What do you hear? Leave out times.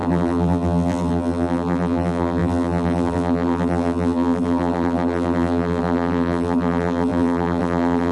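Steady road noise of a moving car heard from inside it: tyre rumble and engine drone with a constant low hum, unbroken throughout.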